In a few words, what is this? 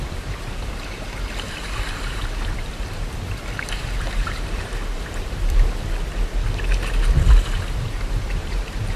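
boat wake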